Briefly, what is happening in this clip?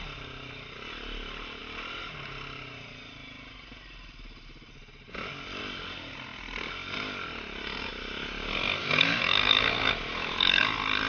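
Single-cylinder engine of a 2009 BMW G450X dirt bike being ridden, its revs rising and falling continually, with clattering from the bike over rough ground.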